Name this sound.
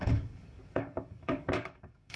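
food container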